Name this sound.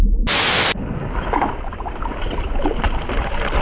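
static noise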